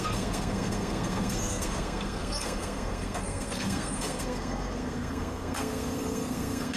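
Interior of a Tosaden streetcar: the tram's steady low hum, with a sharp knock about four seconds in and a few lighter clicks near the end. A steady tone joins the hum about halfway.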